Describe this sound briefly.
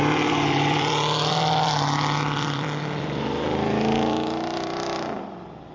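Cars accelerating hard past the spectators one after another, engines revving up through the gears with the pitch climbing and dropping between shifts. There are three separate passes.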